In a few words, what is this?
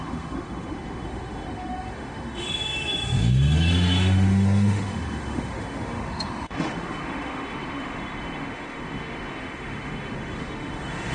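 train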